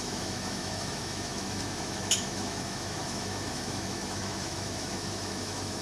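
Steady low electrical hum with an even background hiss, the kind made by running appliances or ventilation in a small room. A single short click comes about two seconds in.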